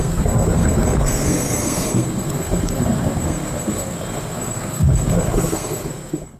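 Underwater ambience picked up by a camera in a dive housing: a low rumbling and gurgling water noise with scattered clicks and a faint steady high whine. There is a low thump about four and a half seconds in, and the sound fades out near the end.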